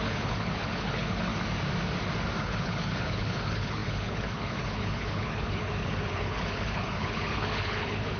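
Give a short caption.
Street traffic: motor scooters and cars passing, a steady engine and tyre rumble that is heaviest in the low end.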